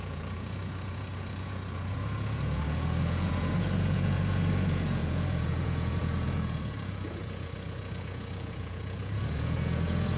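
TYM diesel tractor engine running a three-point PTO post hole auger. The engine note swells twice as the auger is loaded, boring into the ground.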